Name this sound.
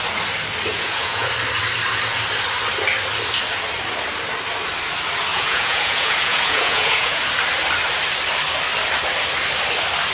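water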